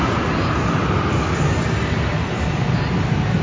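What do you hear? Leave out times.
Steady low rumble of an indoor amusement park, with indistinct voices in the background.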